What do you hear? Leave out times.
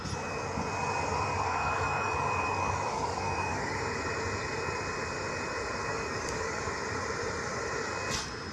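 Vacuum loader conveying corn powder, its suction motor running with a steady rush and a thin high whine.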